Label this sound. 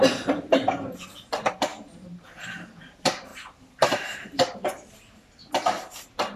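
board game pieces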